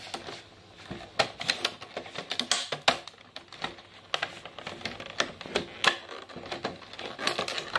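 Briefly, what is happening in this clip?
Fingers picking and prying at a cardboard toy box with a clear plastic window, making an irregular string of sharp clicks, snaps and crinkles of plastic and card.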